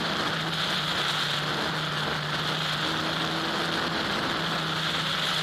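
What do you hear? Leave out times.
Onboard recording of an FPV model aircraft's motor and propeller running with a steady drone, mixed with wind rush on the microphone.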